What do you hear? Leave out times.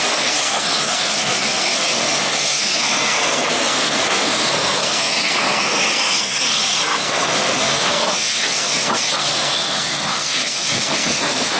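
Pressure-washer lance spraying a high-pressure water jet onto a car's body and wheel: a steady hiss of spray on the panels.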